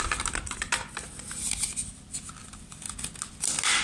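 Hard plastic parts of a Tupperware Extra Chef chopper lid being handled and fitted together: scattered small clicks and rubbing, with one sharper click near the end.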